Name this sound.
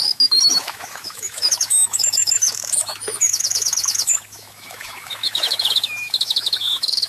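bird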